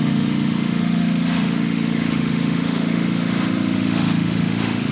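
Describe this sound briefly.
Small engine of a four-wheeler ATV running steadily with slight shifts in pitch, along with scattered crackles of footsteps in dry leaves.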